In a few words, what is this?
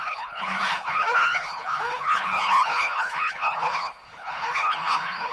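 duck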